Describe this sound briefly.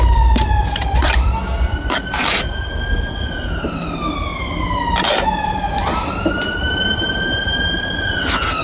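An emergency-vehicle siren wailing.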